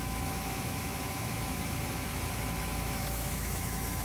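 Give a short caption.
DMG DMU 210P 5-axis machining center running a cutting program with through-spindle coolant spraying inside the enclosure: a steady machine hum and hiss with two steady high tones over a low rumble.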